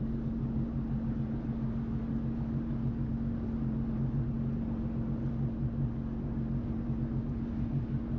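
Sea-Doo jet ski cruising at a steady low speed: an even engine hum that holds its pitch, over water and wind noise.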